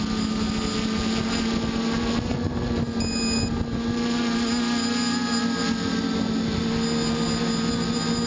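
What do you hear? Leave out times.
Multicopter's electric motors and propellers running steadily, heard from the GoPro on the craft, a loud even hum with wind rushing over the microphone.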